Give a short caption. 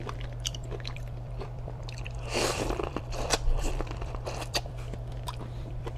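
Close-miked biting and chewing of boiled corn on the cob: crunching bites into the kernels and wet chewing, with a handful of louder bites spread through.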